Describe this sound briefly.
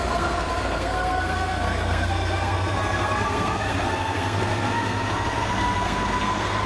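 Class 67 diesel locomotive's turbocharged EMD 710 V12 two-stroke engine working under power.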